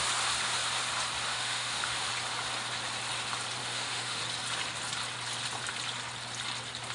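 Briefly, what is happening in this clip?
Colormaq 15 kg top-loading washing machine filling with water for the rinse while its basket spins down: water gushing into the tub over a steady low hum. The inflow is used to help brake the spinning basket.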